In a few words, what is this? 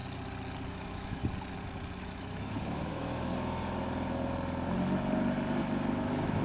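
outboard motor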